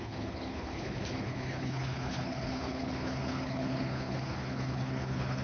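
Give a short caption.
An engine running steadily at idle, a low even hum that holds unchanged, with street traffic around it.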